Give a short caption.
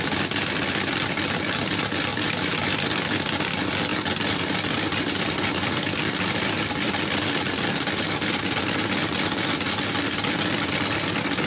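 Drag-racing cars' engines running steadily and loudly.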